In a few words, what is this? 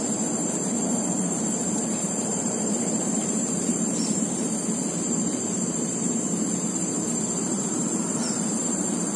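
insects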